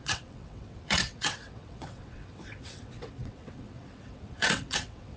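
Tim Holtz mini hand stapler stapling paper: three sharp double clicks, one at the start, one about half a second in and one near the end, the two clicks of each about a third of a second apart.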